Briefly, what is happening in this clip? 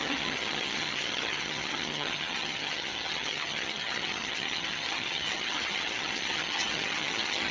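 Heavy rain falling steadily, an even hiss of rain on the ground, with a few brief louder taps.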